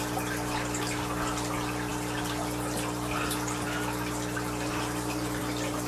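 Aquarium filter running: a steady electric hum with water trickling and dripping into the tank.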